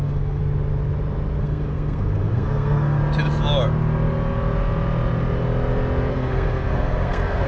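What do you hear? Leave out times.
Toyota 4Runner's 4.0-litre V6 heard from the cabin while towing a heavy enclosed trailer, working hard to get back up to speed.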